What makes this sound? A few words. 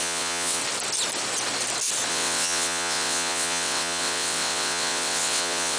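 hedgehog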